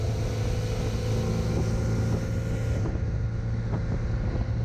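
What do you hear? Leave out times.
A motorboat's engine running steadily at cruising speed across open water, with wind buffeting the microphone.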